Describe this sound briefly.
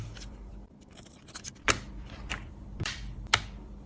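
Leather being cut and handled by hand on a cutting mat.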